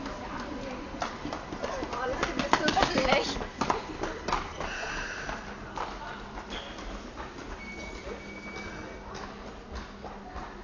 Subway station Rathaus
Sony PCM D50
Germany, 5 December 2013, 13:00